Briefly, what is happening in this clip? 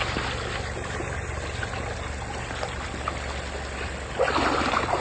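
Rake dragging sticks and mud out of a beaver-clogged drain pipe in shallow water.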